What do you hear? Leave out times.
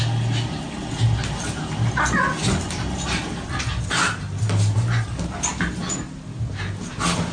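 A dog and a cat play-fighting on a bed: scuffling and light thumps, with the dog giving a few short whines, over a steady low hum.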